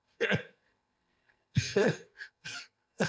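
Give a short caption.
A man laughing into a handheld microphone in about six short breathy bursts, with silence between them.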